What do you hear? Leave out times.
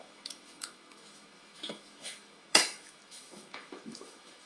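Light clicks and scrapes of a metal fork and spoon against a plate while eating.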